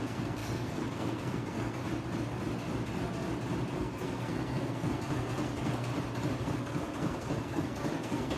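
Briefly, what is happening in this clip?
Vibrating screen sieving pillow-shaped charcoal briquettes, running with a steady machine hum and a fast, continuous rattle of briquettes knocking on the metal mesh and chute.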